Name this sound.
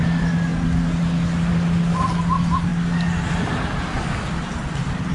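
bird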